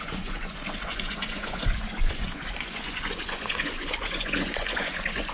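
Water running and trickling steadily, with two low bumps about two seconds in.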